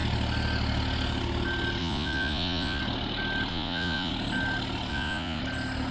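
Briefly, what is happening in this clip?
Aerial ladder fire truck's diesel engine running low and steady as it backs up.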